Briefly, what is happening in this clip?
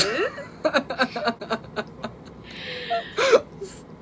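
Two young women laughing.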